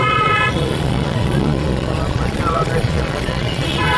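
A vehicle horn held in one long steady blast that cuts off under a second in, over the rumble of street traffic and crowd chatter.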